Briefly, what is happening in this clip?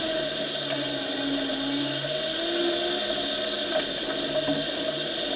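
Off-road vehicle engine running steadily while driving slowly over a muddy track, with a low hum that cuts in and out. A few sharp knocks stand out.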